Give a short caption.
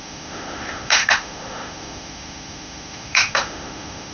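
Plastic buttons of a handheld LED ceiling-light remote clicking as they are pressed, one at a time and now and then in a quick run of presses, with a few faint short hums between the clicks.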